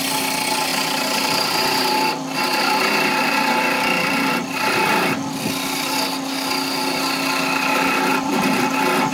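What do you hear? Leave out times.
Wood lathe running with a steady motor hum while a hand-held turning tool cuts the spinning wood.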